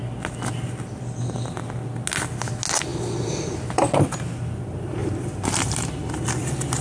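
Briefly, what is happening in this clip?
Small plastic parts bag crinkling as it is cut with a folding knife and pulled open by hand, in a few short sharp rustles.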